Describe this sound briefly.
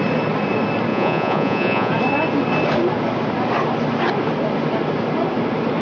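Steady hum inside a C-Train light-rail car standing at a station, with passengers' voices in the background.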